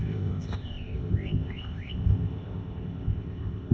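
A bird calling: one falling whistle about a second in, then three quick rising chirps, over a low steady rumble.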